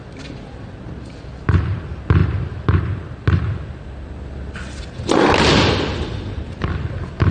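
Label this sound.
tennis ball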